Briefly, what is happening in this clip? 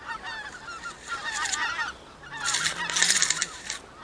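A flock of geese calling, many overlapping honks and cackles at once.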